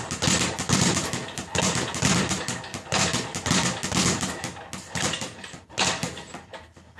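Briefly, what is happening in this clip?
Speed bag being punched, the leather bag rattling rapidly against the rebound platform in runs of fast strikes broken by several short pauses.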